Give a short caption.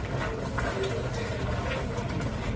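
Grated bottle gourd bubbling and sizzling in butter in a wok over full heat as its water cooks off, with soft scrapes of a spatula stirring it.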